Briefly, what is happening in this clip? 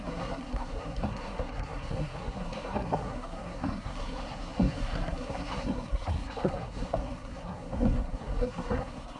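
Water rushing and splashing along a fishing kayak's hull as it moves through the sea, with wind rumbling on the microphone.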